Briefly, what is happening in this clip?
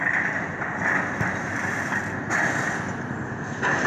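Caterpillar hydraulic excavator demolishing a brick building: a steady mechanical din broken by about five crunching surges of breaking debris.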